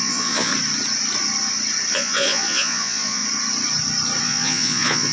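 Steady high-pitched chirring of insects over the constant low hum of a distant generator, broken by a few sharp clicks.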